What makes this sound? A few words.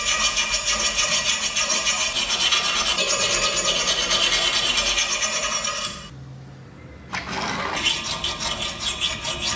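file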